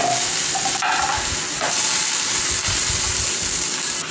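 Diced potatoes sizzling in hot oil in a frying pan, a steady hiss. In the first two seconds there are three sharp clicks of a knife against the pan and board as the last pieces are pushed in.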